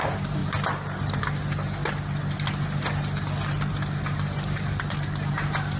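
A large fire burning, crackling and popping with irregular sharp cracks, over a steady low hum.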